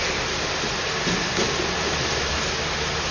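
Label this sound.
footsteps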